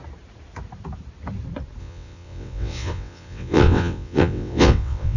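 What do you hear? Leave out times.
A few sharp knocks.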